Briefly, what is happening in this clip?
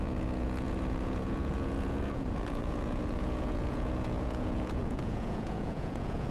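Single-cylinder dirt bike engine pulling hard through the gears.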